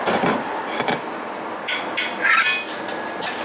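Kitchen clatter: a few sharp knocks and clinks of a metal spoon and saucepan against a china plate and steel worktop, over steady kitchen noise. The loudest clink, with a short ring, comes past the middle.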